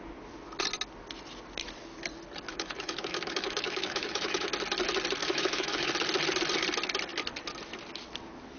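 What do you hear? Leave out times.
Singer Model 66K hand-crank sewing machine stitching.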